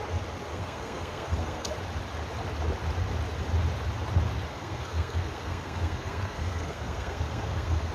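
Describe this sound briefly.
Steady rushing of a forest stream.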